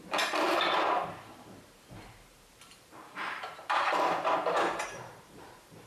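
Clunks and rattles of a portable walking-foot sewing machine being handled in its plastic case base as the machine head is tilted back and set down. There are two bursts of knocking, about half a second in and again about three and a half seconds in.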